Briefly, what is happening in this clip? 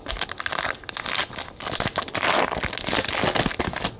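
Foil wrapper of a Panini Rookies & Stars football card pack being torn open and crinkled by hand.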